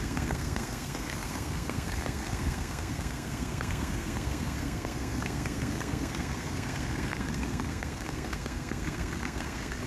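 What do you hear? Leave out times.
Heavy rain falling steadily in a downpour, a continuous hiss with a low rumble underneath.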